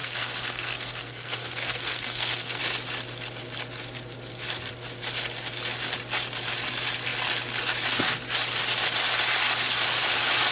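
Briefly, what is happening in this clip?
Thin plastic bag crinkling and rustling continuously as hands untie and pull it off a pair of headphones.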